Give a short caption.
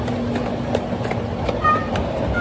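Miniature ride-on steam train running along its track, with irregular sharp clicks, typical of wheels passing over rail joints, over a steady low hum.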